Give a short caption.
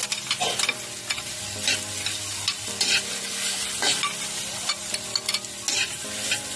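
Sliced okra frying in hot oil in a metal wok.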